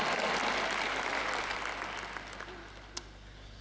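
Audience applause dying away over about three seconds, followed by a single faint click.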